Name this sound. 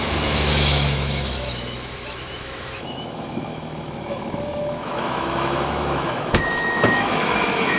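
garbage truck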